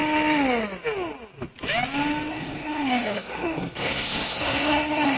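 Cordless electric screwdriver backing out the laptop's heatsink screws, in three runs. Each run spins up to a steady whine, holds it for about a second, then winds down.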